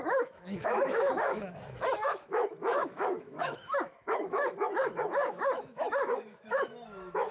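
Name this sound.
dog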